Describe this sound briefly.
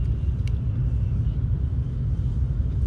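Cabin noise inside a moving Shinkansen bullet train: a steady, loud low rumble.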